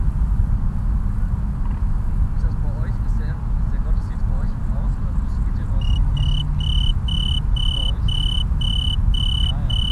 approaching a single tree cricket in the grass until I could see it. Later the cricket moves away, and so did the recordist
(Sony PCM D50, DPA4060)